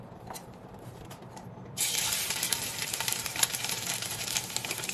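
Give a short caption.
Raw maple sausage patties frying in hot oil in a pan.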